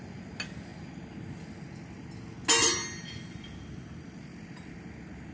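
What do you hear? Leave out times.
Steady low hum of running site machinery.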